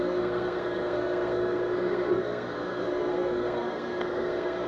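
Steady electrical hum made of several held tones over a low background noise, with no rhythm or change.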